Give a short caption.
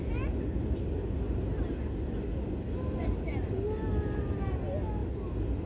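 Steady cabin noise of a jet airliner descending on approach: a constant low rumble of engines and airflow. Faint, indistinct passenger voices sound now and then in the background.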